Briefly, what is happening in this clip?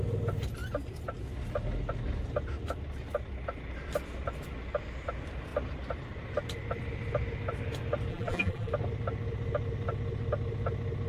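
Heavy lorry under way, heard from inside the cab.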